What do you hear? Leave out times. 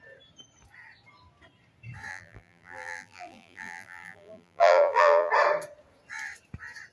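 Crows cawing.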